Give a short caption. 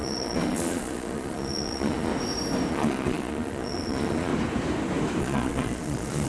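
Kintetsu 2430-series and 2610-series electric train pulling into the station, with steady wheel and rail noise as the cars come alongside.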